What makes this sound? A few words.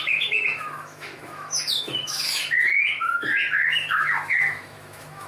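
shama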